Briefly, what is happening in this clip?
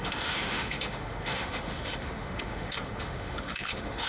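Crackling and scraping handling sounds of food or packaging, with a few sharp clicks, over a steady low hum.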